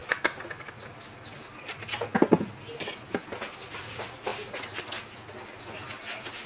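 Small plastic clicks and knocks as a power strip's plastic casing is unscrewed and pulled apart with a screwdriver, with the loudest knocks about two and a half seconds in. A faint string of short high chirps repeats in the background.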